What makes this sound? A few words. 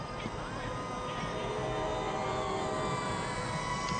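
drone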